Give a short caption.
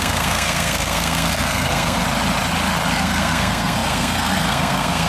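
Light helicopter running with its rotor turning, a steady low rotor throb under the engine's whine.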